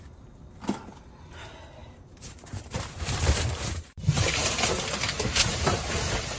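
Rustling and knocking of cardboard boxes and plastic food packaging being handled and shifted, with a sharp knock about half a second in. About halfway through the sound cuts abruptly and the handling noise is louder after it.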